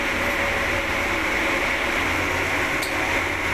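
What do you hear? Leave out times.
Steady mechanical drone of a ferry's engine, an even low hum under a broad hiss that holds at one level throughout.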